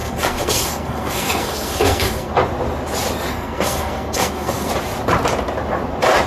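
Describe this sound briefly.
Scattered light knocks and clacks over a steady low hum.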